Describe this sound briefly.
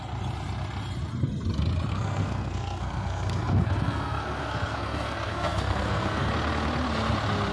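Tractor loader's diesel engine working hard, its pitch rising and falling as the bucket digs dry soil and lifts it to the trolley. The engine strains under the shovel's load.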